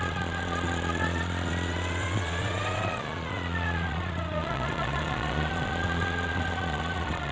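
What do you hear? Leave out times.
Motorcycle engine running in gear with the bike on its stand, spinning the rear wheel and a fan blade rigged to it. The revs rise and fall slowly several times, with a whining tone over the engine's steady drone.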